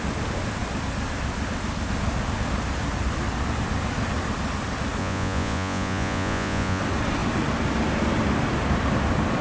De Weteringschans/Frederiksplein, Amsterdam, The Netherlands - Fieldrecording for Improvising on Film: Fountain, traffic